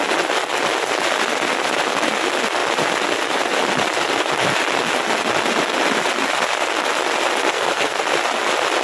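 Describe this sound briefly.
Heavy rain falling steadily: a dense hiss of drops with many small ticks of individual drops striking nearby surfaces.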